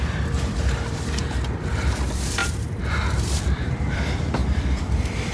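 Steady low rumble of a Shinkansen passenger car running, heard from inside the cabin, with brief clicks of the phone being handled near the microphone.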